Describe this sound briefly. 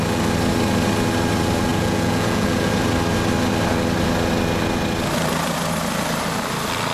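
Helicopter running steadily overhead.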